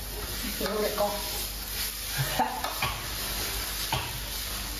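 Noodles sizzling in a wide metal pan on a gas burner while a metal spatula stirs and scrapes through them, with scattered clicks of the spatula against the pan.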